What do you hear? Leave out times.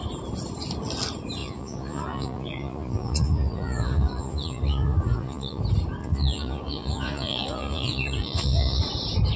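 Small birds chirping throughout.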